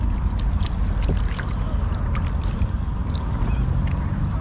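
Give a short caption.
Wind rumbling on the microphone, with small waves lapping against the rocky shore and a few light clicks.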